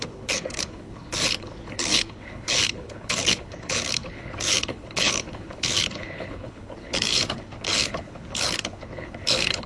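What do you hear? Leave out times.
Socket ratchet clicking as it is swung back and forth, tightening a bolt on a motorcycle's rear brake caliper.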